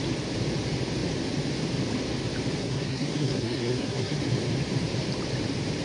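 Shallow stream water running over stones and gravel, a steady rush with no breaks.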